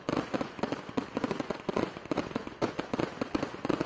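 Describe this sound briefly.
Aerial fireworks going off.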